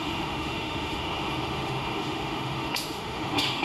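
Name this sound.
scissors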